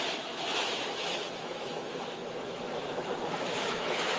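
Tornado wind rushing steadily around a truck, heard from inside the cab: a loud, even rushing noise that swells and eases every second or so.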